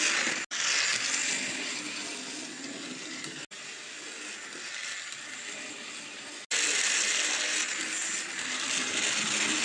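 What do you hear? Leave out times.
Motorized Trackmaster Troublesome Truck running along plastic toy track: its small battery motor and gears whirring steadily with the wheels rattling on the track, breaking off briefly several times.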